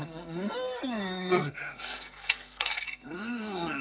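Wordless vocal sounds: two long calls that each rise and then fall in pitch, with a few short clicks or knocks between them.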